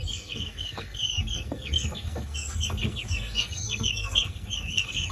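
A flock of young chicks peeping: a steady stream of short, high cheeps, several a second, overlapping one another.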